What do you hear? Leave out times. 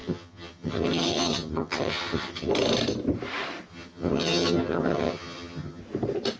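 Ratchet handle clicking in short runs as the fuel pump's locking ring is turned down on the plastic fuel tank.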